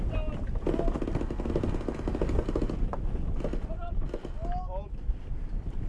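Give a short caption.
Strong wind buffeting the microphone aboard a sailboat under sail, a dense steady rumble with short snatches of raised voices in the background.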